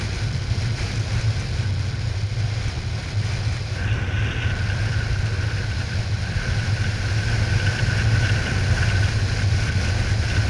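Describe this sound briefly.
Airflow rushing and buffeting over a camera microphone on a paraglider in flight, a steady low rumble.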